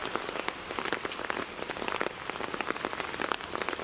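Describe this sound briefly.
Steady heavy rain falling, a dense continuous hiss made of countless separate drop ticks.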